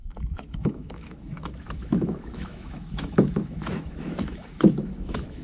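Kayak paddling on a lake: paddle blades dipping and water splashing and lapping against a hull in short, irregular splashes, over a low rumble of wind on the microphone.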